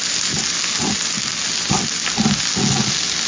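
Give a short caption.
Sliced shiitake mushrooms frying in rendered dry-aged beef fat in a stainless-steel skillet, a steady sizzle.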